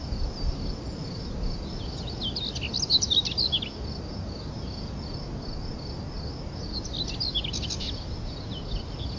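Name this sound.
birds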